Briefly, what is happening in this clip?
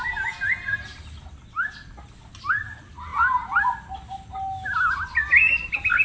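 Birds calling in a tree.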